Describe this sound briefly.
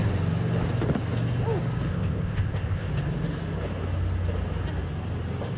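Off-road vehicle's engine running steadily as it drives along a rough cave track, a low constant hum.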